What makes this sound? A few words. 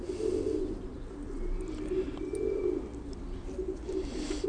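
pigeon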